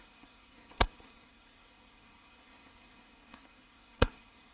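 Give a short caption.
Steady faint hiss broken by a few sharp isolated clicks.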